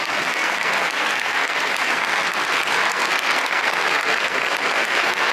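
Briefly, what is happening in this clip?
A large lecture-hall audience applauding steadily: sustained clapping with no letup.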